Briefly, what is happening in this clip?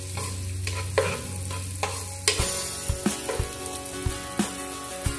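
Chopped garlic and onion sizzling in margarine in a pot while a metal spoon stirs and scrapes them.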